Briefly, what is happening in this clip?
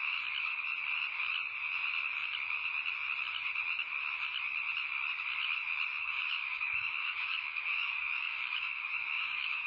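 Steady night-time chorus of calling frogs, dense and unbroken.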